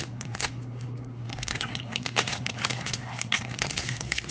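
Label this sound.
card pack wrapper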